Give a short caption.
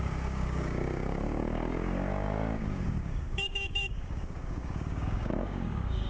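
Sport motorcycle engine running in city traffic, its pitch rising and falling with the throttle.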